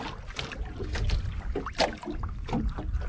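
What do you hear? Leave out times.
Wind on the microphone and water slapping against a small outrigger boat, with irregular sharp knocks and clicks.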